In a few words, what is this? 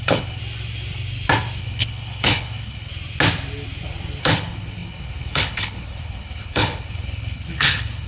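chopping tool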